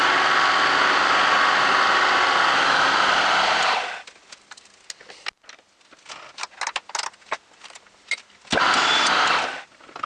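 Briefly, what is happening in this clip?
Milling machine spindle running.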